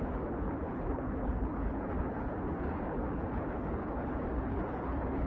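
Steady rumbling noise of wind buffeting the microphone, with no distinct events.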